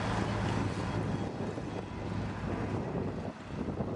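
John Deere farm tractor's diesel engine running hard under full load while pulling a weighted tractor-pull sled: a steady low engine drone over a noisy roar that eases a little near the end.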